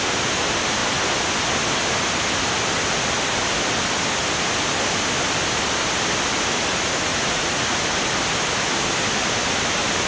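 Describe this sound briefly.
Steady, loud high hiss of airflow rushing over a camera mounted on an aircraft wing in flight, with no distinct engine note.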